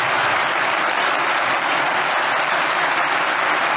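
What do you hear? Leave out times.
An audience applauding.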